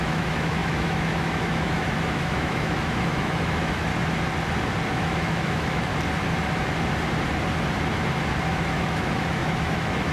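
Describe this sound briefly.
Steady cabin noise of a Boeing 777-300ER in cruise flight: a constant rush of airflow and drone from its GE90 engines, with a steady low hum.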